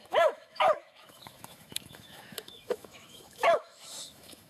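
A dog barking: a quick run of short barks in the first second, then one more bark nearly four seconds in.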